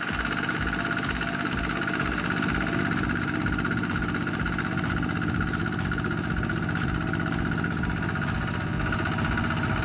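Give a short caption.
Single-cylinder diesel engine of a two-wheel walking tractor chugging steadily with even, regular beats, working under load as it drags a loaded trailer through mud.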